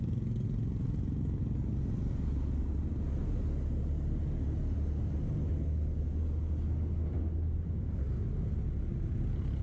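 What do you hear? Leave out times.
Road traffic passing close: motorcycles, motor tricycles and a jeepney, their engines running with a steady low hum.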